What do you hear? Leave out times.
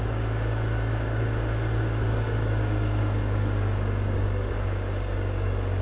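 BMW R1250 RT's boxer twin engine running steadily while the motorcycle cruises at low speed, heard from the rider's seat as a deep, steady hum.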